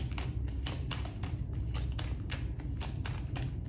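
A deck of tarot cards being shuffled by hand, the cards slapping softly against each other in a quick, even series of about five a second.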